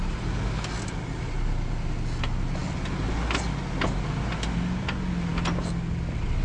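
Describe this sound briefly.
Jeep Rubicon crawling slowly over bare rock.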